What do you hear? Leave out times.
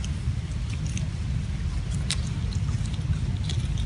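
Outdoor ambience.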